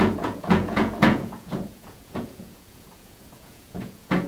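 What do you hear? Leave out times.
Plastic toilet seat and the tray fitted in it knocking and creaking as a cat climbs on and shifts its paws on the rim, in several bursts of clicks and knocks with quieter gaps between.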